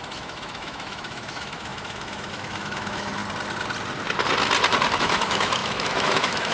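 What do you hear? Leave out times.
A ride-on miniature live-steam locomotive running on a ground-level track, with a fast, even chuffing exhaust and light metallic clatter from its wheels. It grows louder as it approaches.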